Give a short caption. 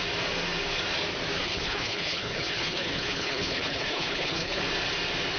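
Valtra 6800 Twintrac tractor's diesel engine running steadily under load while driving a 3-metre pasture topper that is cutting tall grass, heard from inside the cab as one continuous, even drone.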